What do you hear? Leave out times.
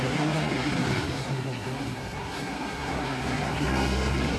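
Diesel engines of intercity coaches running as they pull in and move past, a steady low rumble with road traffic noise that swells and eases.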